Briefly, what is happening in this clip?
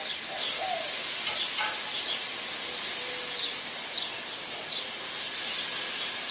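Pork loin and sliced potatoes sizzling on a gas grill as they are turned with tongs: a steady hiss. Birds chirp now and then.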